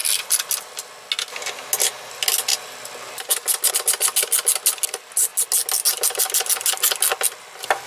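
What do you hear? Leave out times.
Hand-tool assembly work on a portable band saw: sharp clicks of a crimping tool and small parts.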